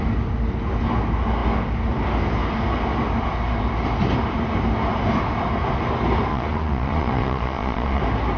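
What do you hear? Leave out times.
JR East E531 series electric train heard from inside a motor car (MoHa E531), running steadily at about 90 km/h: a continuous rumble of wheels on rail with motor and running noise.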